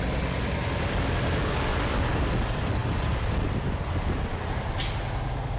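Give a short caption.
Heavy-haul semi truck's diesel engine pulling a loaded lowboy trailer close by, a steady deep drone throughout. Late on comes one short, sharp hiss of air from the brakes.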